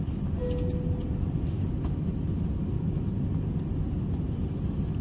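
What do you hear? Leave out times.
Steady low rumble of engine and airflow noise inside the cabin of an Airbus A350-900 airliner.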